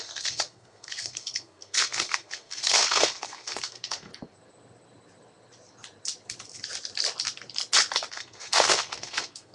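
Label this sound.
trading cards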